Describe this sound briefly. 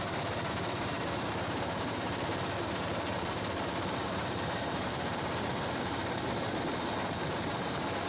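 Steady drone of an aircraft engine heard from inside the cabin: an even rushing noise with a low hum beneath it, unchanging throughout.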